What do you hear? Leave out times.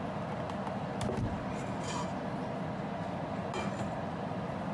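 Cooking oil being poured from a plastic bottle into an empty stainless steel stockpot, heard as handling sounds over a steady low hum.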